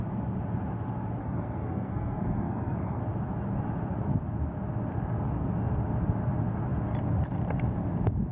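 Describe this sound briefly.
Cargo ship's diesel engine running with a steady low rumble as the vessel moves slowly into the lock, with a few brief clicks.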